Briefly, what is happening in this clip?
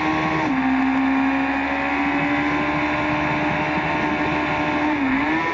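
BMW S1000RR inline-four sport bike engine under load on track, its pitch sagging and climbing as the throttle changes.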